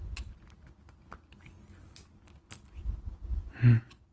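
Close-up handling of a medicine bottle's metal screw cap being twisted by fingertips: scattered small clicks and scrapes, with one louder short bump near the end.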